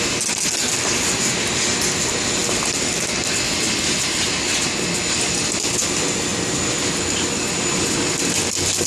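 Footsteps crunching on a thin layer of fresh snow over ice, heard as a few short bursts of crackling, over a steady background hiss.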